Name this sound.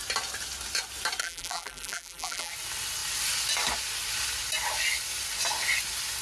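frying pan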